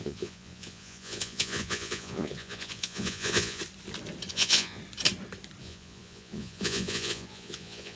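Purple crinkle-paper filler and cardstock cutouts rustling in a small metal party pail as cutouts on lollipop sticks are pushed in, with irregular light taps and clicks.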